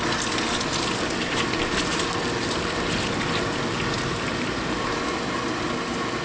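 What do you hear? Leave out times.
Scallion pancakes deep-frying in hot oil.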